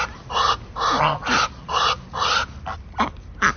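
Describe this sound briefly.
Waterfowl calling.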